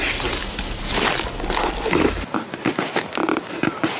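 Rustling and crackling of leaves and twigs in undergrowth, with scattered small clicks and a louder burst of rustle near the end.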